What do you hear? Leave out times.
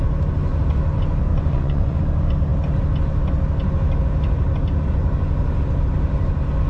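Volvo semi truck cruising on the highway, heard inside the cab: a steady drone of engine and road noise with faint whining tones above it, unchanging throughout.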